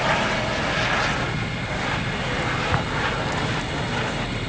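Cockpit noise of a Eurocopter EC120 Colibri helicopter in flight: the turboshaft engine and rotors make a steady drone. There is one short click about three seconds in.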